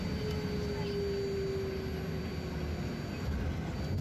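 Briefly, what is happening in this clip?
Inside a moving trolleybus: steady rumble of the wheels and road.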